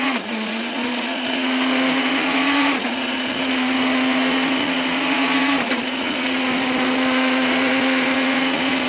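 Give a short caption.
Legends race car's Yamaha four-cylinder motorcycle engine at racing speed, heard from inside the cockpit. The revs climb and drop sharply with quick gear changes.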